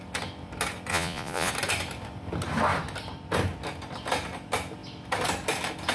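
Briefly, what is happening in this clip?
Side latches of a stacked trolley tool box being snapped open and the top box lifted off its stack, giving a string of irregular clicks and clacks.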